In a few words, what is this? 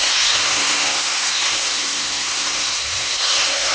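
angle grinder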